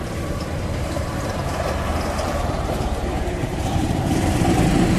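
A line of golf carts driving past along the cart path, their engines running, growing louder near the end as carts come close.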